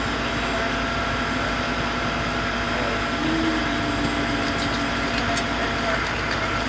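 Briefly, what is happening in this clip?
Tow truck engine running steadily while its winch cable drags a car up a riverbank.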